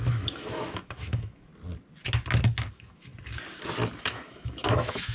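Plastic parts of an opened hot glue gun being handled on a cutting mat: an irregular run of clicks and knocks as the housing half and the gun are picked up and set down, with a longer scraping rustle about four and a half seconds in.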